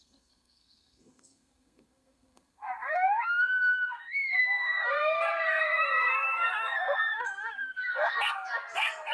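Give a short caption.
Coyote howling and yipping.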